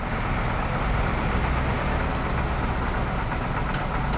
Poznan, Gorczyn, bus depot - bus idling and departing
throb of the bus engine, suspension hiss, trucks passing on the bridge above, sudden acceleration